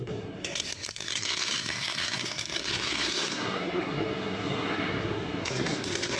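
MIG welder arc crackling as bolt heads are tack-welded to a steel plate, in two welds: one from about half a second in to halfway, another from about five and a half seconds in. A low steady hum runs underneath.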